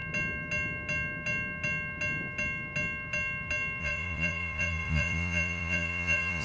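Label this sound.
freight train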